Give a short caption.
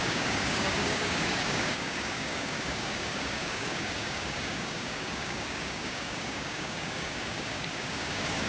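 Waterfall and cascading stream rushing: a steady, dense noise of falling water, its level stepping abruptly up or down a few times.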